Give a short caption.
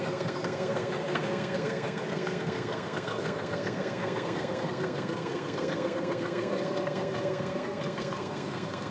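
Boat engine running steadily.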